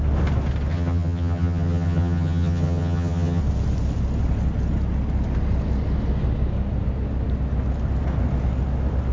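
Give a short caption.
Railway snow blower running with a steady low drone.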